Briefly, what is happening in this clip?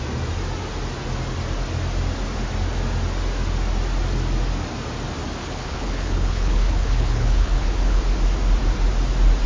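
Steady hiss of TV static over a deep low rumble.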